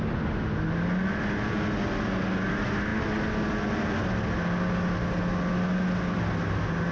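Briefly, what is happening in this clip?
2000 Ski-Doo Summit 800 snowmobile's two-stroke twin engine running under way.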